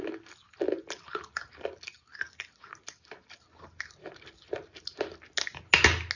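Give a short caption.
Close-up biting and chewing of pieces broken off a baked terracotta clay cup.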